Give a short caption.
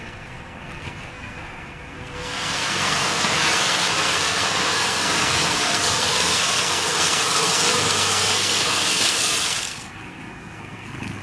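Vermeer FT300 tracked forestry tractor running, its front mulching head shredding brush and saplings, heard as a steady rushing noise.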